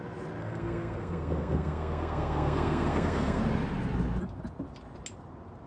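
A motor vehicle driving past close by, its engine and tyre noise swelling louder over about three seconds, then cutting off abruptly about four and a half seconds in.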